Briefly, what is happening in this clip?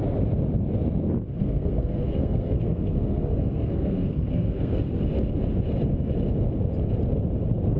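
Steady wind rush buffeting the microphone of a camera riding along on a bicycle, mixed with the low rumble of the bike's tyres rolling on a paved path.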